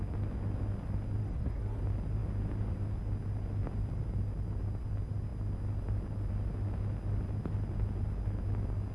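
Steady low hum and hiss of an old, worn film soundtrack, with a few faint crackles, between lines of dialogue.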